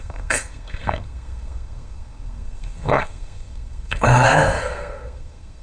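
A man drinking a shot of soju, with a few faint mouth and swallowing sounds, then a breathy sigh after the drink about four seconds in.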